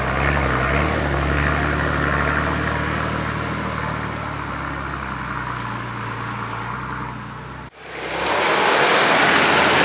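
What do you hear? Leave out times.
A Nissan Patrol 4WD's engine running at low, steady revs as it crawls along a soft sand track.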